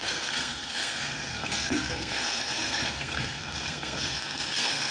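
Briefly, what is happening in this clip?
Beef sizzling in a pan as its cooking liquid dries off, with a few light clicks of a stirring spoon against the pan.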